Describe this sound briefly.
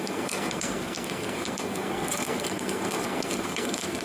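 Plastic Transformers figure being transformed by hand: irregular small clicks and snaps of its plastic joints and panels as wings and limbs are folded.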